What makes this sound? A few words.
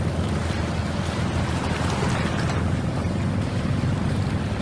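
boat engine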